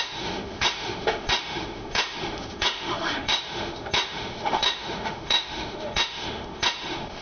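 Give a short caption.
Hand hammer striking a red-hot leaf-spring steel cleaver blade on a small steel anvil while forging it into shape.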